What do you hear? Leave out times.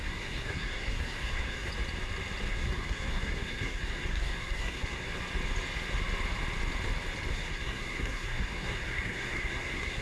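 Electric go-kart motor running at speed, a steady high whine over low wind rumble on the microphone.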